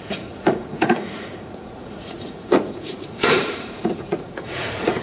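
A flat-blade screwdriver clicking and tapping against a plastic push clip on a car's trim panel as the clip is pried up, a handful of separate clicks with one much sharper snap about three and a half seconds in.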